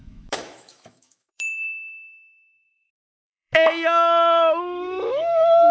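A short crash, then a single bright ding that rings and fades over about a second and a half. After a moment of silence, a loud, drawn-out yell begins near the end, held on a few stepped pitches.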